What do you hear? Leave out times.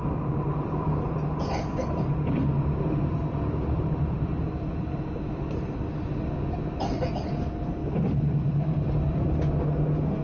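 Tram running along its track, heard from inside the car.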